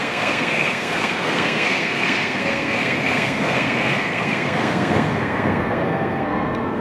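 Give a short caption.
N700-series Tokaido Shinkansen bullet train running through the station on the through track.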